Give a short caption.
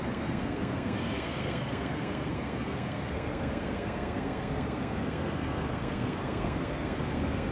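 Moscow Metro 81-775/776/777 train pulling out of the station and running past into the tunnel.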